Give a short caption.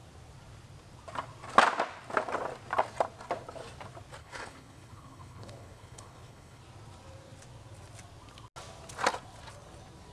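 Cut bamboo sections knocking and clattering together as they are set down on a pile.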